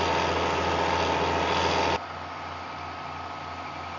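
John Deere 6920S tractor's engine running steadily as it drives a slurry stirrer. About two seconds in the sound drops abruptly to the quieter, steady drone of the 170-horsepower engine on the slurry pump unit.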